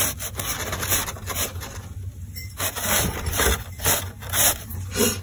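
Fired, glazed ceramic pot being handled and turned on a shelf: a series of short scrapes and rubs as it slides and is gripped, over a steady low hum.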